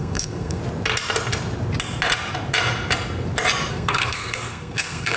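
Clamps on a kingpin and upright rig being cranked down by hand to hold the caster angle so it doesn't slip: an irregular run of clicks and clinks, about three a second, some of them ringing briefly.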